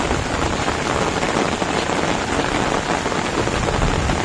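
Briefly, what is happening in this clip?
Heavy rain falling steadily on fields and leafy plants, an even, dense hiss.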